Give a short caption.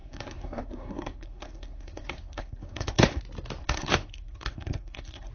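A Priority Mail cardboard box being opened by hand: irregular tearing and crinkling of cardboard and packing tape.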